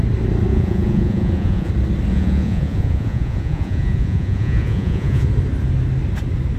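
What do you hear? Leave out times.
Steady low rumble of outdoor background noise.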